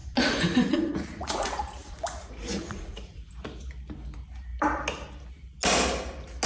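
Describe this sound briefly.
Water sloshing and dripping in a plastic tub as a cat is held and rubbed in the bath, with a series of small splashes.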